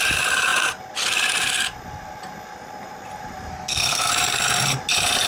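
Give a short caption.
A gouge cutting a wooden spindle spinning on a lathe.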